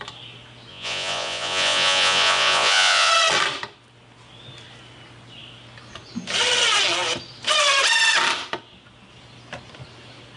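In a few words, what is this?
cordless drill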